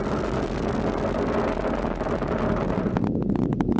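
SpaceX Falcon 9 first stage's nine Merlin engines burning normally during ascent, a steady low rumble. About three seconds in the hiss thins out and a rapid, uneven crackle of sharp pops joins the rumble.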